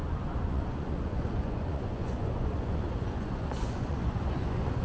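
Steady low rumble of road traffic on a busy city street, with one brief sharp click about three-quarters of the way in.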